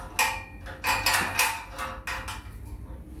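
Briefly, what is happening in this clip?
Metal clinking and rattling of a hand tool working a nut at the wheel hub of a cast-iron treadle sewing machine stand. It comes in four short bursts of quick clicks with a slight metallic ring.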